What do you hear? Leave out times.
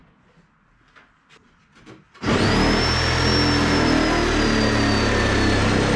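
Electric power saw cutting through the wooden framing of a garage door opening, running in several separate cuts with short stops between them. Its high motor whine sags in pitch as the blade works through the wood.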